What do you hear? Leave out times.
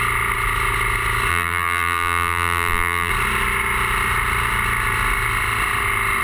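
BMW R 1200 GS boxer twin engine running under way, with strong wind rush over the microphone.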